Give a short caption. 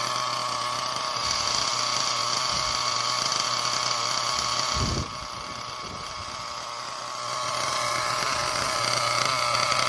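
Hobao Mac 28 two-stroke nitro engine in a Hyper 8 buggy running steadily at idle, tuned rich on its first run after a complete rebuild.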